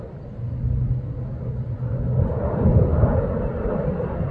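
Fighter jet's engine rumbling overhead at a distance as it flies in with its landing gear down, growing louder about two seconds in.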